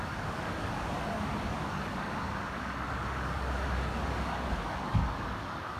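Steady low rumble and hiss of outdoor background noise, with one short dull thump about five seconds in.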